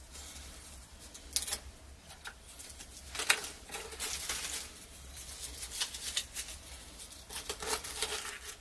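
Dry birch bark and crushed pine kindling (Kienspan) handled and packed by hand into a hollow log: intermittent rustling and crackling with a few sharp clicks.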